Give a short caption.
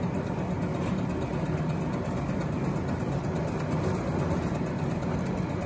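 Snack-food extruder and stick-cutting machinery running steadily, a continuous even mechanical noise.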